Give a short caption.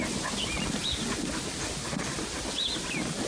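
Hoofbeats of a week-old foal trotting and running on grass and dirt.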